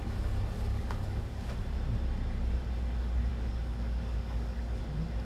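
Steady low engine and road hum inside the cab of a Kia manual light truck driving slowly, with a couple of faint clicks.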